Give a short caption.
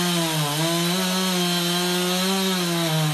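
A chainsaw cutting through a bundle of sawmill slabs.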